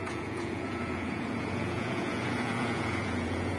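Diesel-hydraulic locomotive running as it approaches and draws alongside, a steady low engine sound growing slightly louder.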